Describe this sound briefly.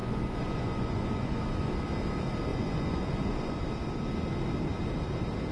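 Yamaha MT-10 SP's crossplane inline-four engine pulling hard.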